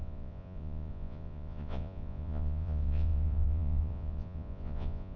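Scattered computer keyboard and mouse clicks, a handful of single keystrokes at irregular intervals, over a steady low hum.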